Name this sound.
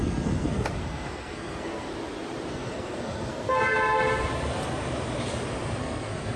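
car horn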